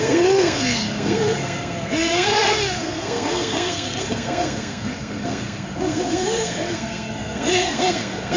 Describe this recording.
Evening mayhem at St. Louis Dirt Burners R/C Raceway. Cars catching air on the jumps. Crashes - one into chain link fence. Shrieks.